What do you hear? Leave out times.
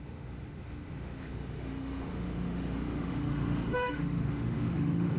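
A motor vehicle passing.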